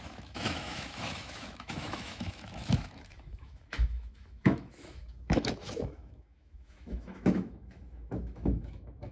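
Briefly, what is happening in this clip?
Scattered knocks and thumps with rustling, from things being handled and moved close to the phone's microphone.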